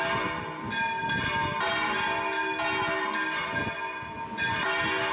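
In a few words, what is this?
church bell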